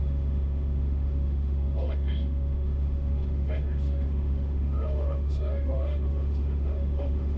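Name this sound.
pickup truck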